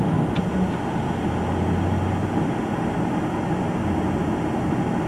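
A vehicle engine idling: a steady low hum that fades and returns, under a constant hiss.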